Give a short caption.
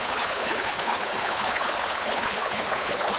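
Stream water running over stones: a steady rushing with scattered small splashes and clicks.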